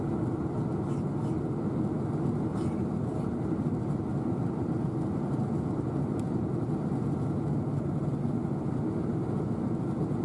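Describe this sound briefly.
Steady cabin roar of a Boeing 747-400 on its descent, heard from a seat over the wing: the General Electric CF6 engines running and air rushing past the fuselage, with a steady low hum underneath.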